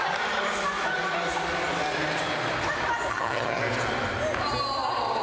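Crowd of guests talking and laughing over one another, with a few dull thumps. About four and a half seconds in, one voice calls out, its pitch falling.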